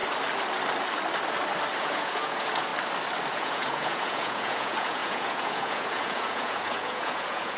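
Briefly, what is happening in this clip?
Shallow mountain stream rushing and splashing over rocks, heard close at the water's surface: a steady, even rush of water.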